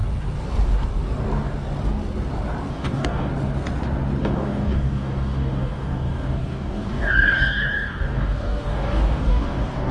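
City street traffic heard from a moving bicycle: a steady low rumble of car engines and road noise, with an engine hum in the middle. About seven seconds in there is one short, high-pitched squeal.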